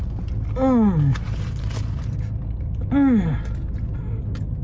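A woman's two short moans of enjoyment with her mouth full of burger, each sliding downward in pitch, about a second in and again about three seconds in.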